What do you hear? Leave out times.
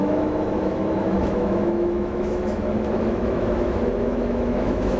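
Taipei Metro rubber-tyred train running on its concrete guideway, heard from inside the car: a steady running rumble with the electric motors' whine. The whine holds one pitch for a while.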